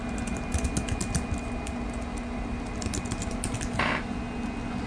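Keyboard keys typed in irregular runs of soft clicks, densest about half a second in and again near the middle, as a password is entered.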